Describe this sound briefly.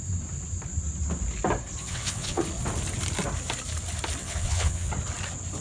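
Goats feeding on a hand-held branch of awar-awar (Ficus septica) leaves: irregular snapping and tearing of stems and leaves, with chewing and leaf rustle.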